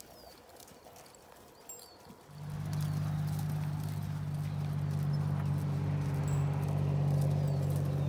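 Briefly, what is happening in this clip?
Hoofbeats of a pony-sized grade mare cantering on arena sand, with small birds chirping.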